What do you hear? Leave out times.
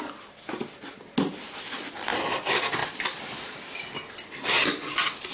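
Cardboard box flaps being pulled open, scraping and rubbing, with scattered light clicks and clinks as the packed glass contents shift inside the box.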